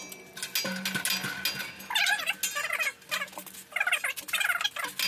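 Hydraulic shop press bending quarter-inch steel plate under about 12 tons of load: short wavering squeaks every second or so, over a run of clicks and knocks.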